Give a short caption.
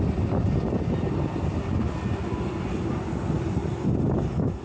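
Personal watercraft engine running hard to pump water up the hose to a Jetovator, with the rush of its water jets: a steady loud drone.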